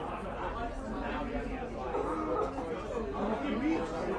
Soundscapes > Urban
A recording at a outdoor cafe.